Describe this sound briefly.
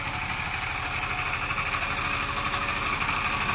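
Two-wheel power tiller's single-cylinder diesel engine running steadily with a fast, even chug while the machine works through deep paddy-field mud.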